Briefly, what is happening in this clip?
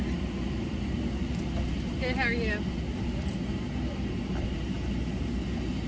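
Steady low rumble of an idling vehicle, heard from inside the cab.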